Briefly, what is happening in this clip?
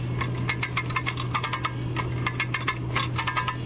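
Ratchet of a hand winch (come-along) clicking rapidly as its lever is pumped, over a steady low hum.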